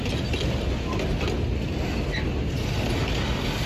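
Narrow-gauge wooden passenger carriages of the Puffing Billy Railway rolling slowly past: a steady rumble of wheels on the rails, with irregular clicks.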